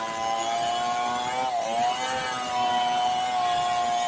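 Large home-assembled two-stroke chainsaw running at full throttle while ripping lengthwise along a big log. The engine note holds steady under the cutting load, dips briefly about one and a half seconds in and picks back up.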